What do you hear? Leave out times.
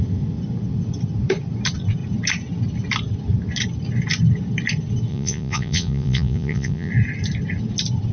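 A person chewing Skittles Littles candies.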